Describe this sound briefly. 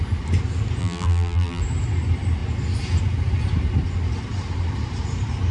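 Vehicle engine running with a steady low rumble, with a few faint clicks over the top.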